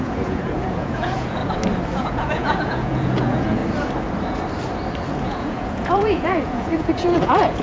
Hase, Kamakura-shi, Kanagawa-ken, Japonia - Kamakura view
Recorded at a viewing spot at Hasedera. You can hear tourists, nearby sea, ad a local train, running below. Recorded with Zoom H2n.
Kanagawa-ken, Japan